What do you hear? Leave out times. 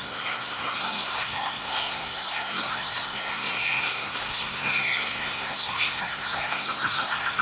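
Rainforest ambience.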